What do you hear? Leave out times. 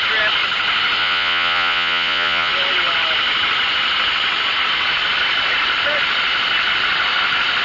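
Cat D3 dozer's diesel engine running steadily, loud and close to the microphone, during a test run of a freshly resealed hydraulic cylinder.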